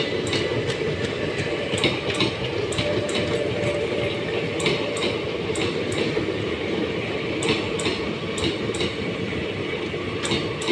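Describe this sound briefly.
Passenger train's coaches passing close by at speed.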